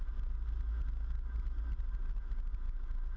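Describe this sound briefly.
Sportfishing boat's engines running under way as a steady low rumble, with churning water from the wake.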